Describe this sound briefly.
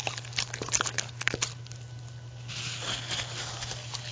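A miniature schnauzer and a West Highland white terrier biting and chewing pieces of baked dog-food donut, with irregular crunching clicks and now and then a crinkle of the plastic wrappers. A steady low hum runs underneath.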